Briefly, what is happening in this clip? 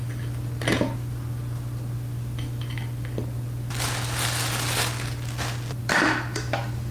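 A new Koselig blender's glass jug, plastic lid and chopper cup being handled and fitted together: scattered knocks and clinks.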